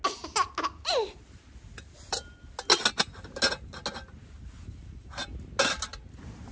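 Metal cookware clanking and knocking as pots and a pan are picked up and moved about, several sharp clanks spread through the middle. It opens with a short wordless voice sound that falls in pitch.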